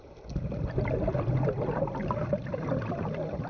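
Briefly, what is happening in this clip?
Scuba regulator breathing heard underwater.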